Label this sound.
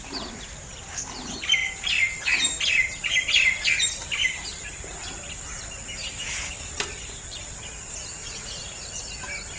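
birds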